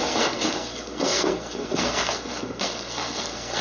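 Bubble wrap and packing material rustling and crinkling as wrapped parts are shifted around in a cardboard box, in a run of short, irregular bursts.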